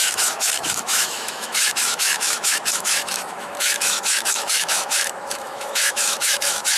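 Hand scouring inside a small metal carburetor float bowl from a 9 hp Briggs & Stratton engine, scrubbing out rust: quick back-and-forth rasping strokes, about three or four a second, in runs with short pauses between them.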